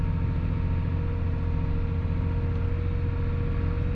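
Tractor engine running steadily under a constant drone with a fixed pitch.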